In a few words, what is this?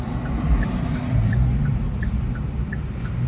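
traffic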